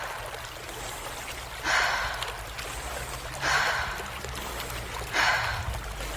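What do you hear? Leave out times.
A woman breathing deeply and audibly, in through the nose and out through the mouth.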